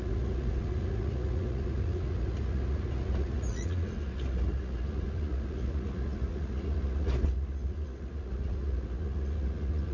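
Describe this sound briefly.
Steady low rumble of a car on the move, engine and road noise.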